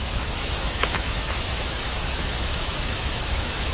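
Steady hiss from amplified ground-listening monitoring, with a low hum beneath and a couple of faint clicks about a second in. The uploaders present such sounds as signs of people moving in a tunnel underground.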